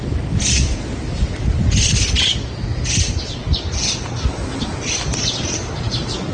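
Small birds chirping in short high calls, scattered about once a second, over a low rumble.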